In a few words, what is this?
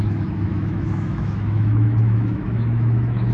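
diesel locomotive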